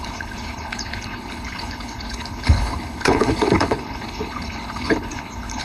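Garden-hose water trickling faintly over ice on a frozen air-conditioner refrigerant line, thawing it. About three seconds in, a sharp crack followed by a short clatter of smaller knocks as a chunk of ice is broken off.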